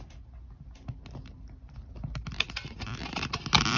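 Handling noise close to the microphone: a run of faint small clicks and taps, growing into louder rustling and scraping over the last two seconds.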